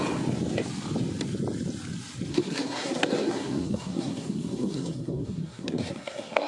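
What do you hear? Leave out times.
A long metal ladle stirring thick chicken gravy in an aluminium pot, with scattered scrapes and clicks against the pot over a steady low rumble.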